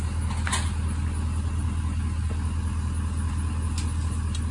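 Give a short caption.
Vehicle engine running steadily with an even low hum.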